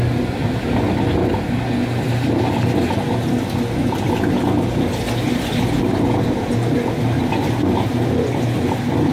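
Top-loading washing machine spinning its drum slowly, the motor humming and rumbling steadily as it struggles to pick up speed. The washer is failing: it no longer agitates and spins only slowly.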